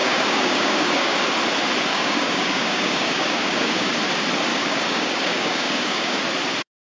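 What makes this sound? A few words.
hiss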